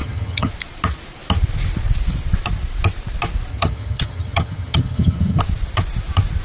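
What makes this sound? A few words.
knocking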